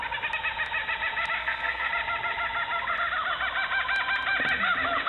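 Laughing kookaburra's laughing call: many short rising-and-falling notes repeated rapidly, several voices layered over one another in a steady cackling chorus.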